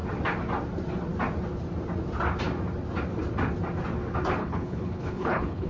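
Front-loading washing machine on a wash cycle: the drum turns with a steady low motor hum, and the wet laundry tumbles and sloshes in irregular swishes about once or twice a second.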